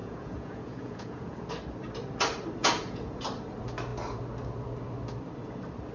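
Kitchen clatter at the stove: a few light knocks and clinks as pots, lids and containers are handled, with two sharper knocks close together a little before the middle.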